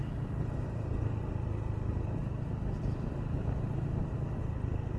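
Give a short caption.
Royal Enfield Hunter 350's single-cylinder engine running steadily under way, with wind and road rush over it.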